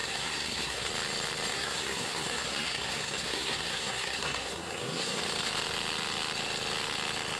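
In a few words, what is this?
machinery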